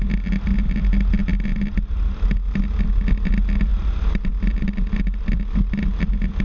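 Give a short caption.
Racing kart engine running hard through a lap, heard from a helmet camera with heavy wind buffeting on the microphone.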